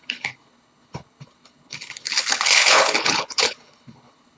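Hockey trading cards and their packaging being handled by hand: a few light clicks and taps, then about a second and a half of dense crinkling and rustling near the middle.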